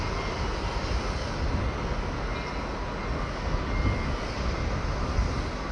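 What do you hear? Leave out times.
Steady outdoor background noise: a low rumble under an even hiss, with no distinct event.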